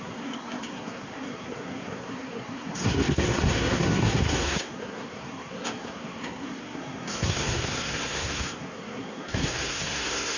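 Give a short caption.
Electric welding on steel profile pipe.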